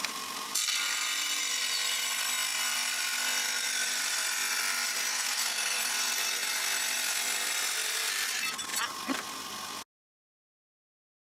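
Electric water-cooled tile saw cutting a ceramic tile. The motor runs, then a steady high grinding hiss starts about half a second in as the diamond blade bites into the tile. The grinding eases back to the motor running free near the end, and the sound stops abruptly.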